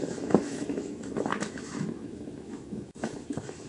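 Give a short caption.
Plastic ball rolling and rattling in the plastic track of a circular cat scratcher toy as a kitten bats at it. Irregular clicks and knocks.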